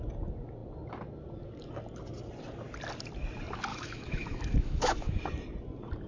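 Wind rumbling on the microphone over small splashes and lapping of water at the edge of a paddleboard, with a few light knocks and one sharp click about four and a half seconds in.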